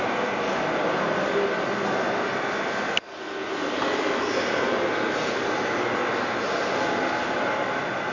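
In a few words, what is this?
background noise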